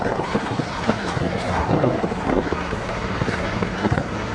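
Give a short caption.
A moving vehicle's engine and road noise, heard from inside the vehicle, with wind rushing over the microphone.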